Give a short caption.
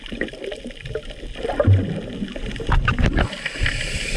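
Water gurgling and sloshing around a snorkeller's camera, with scattered faint clicks.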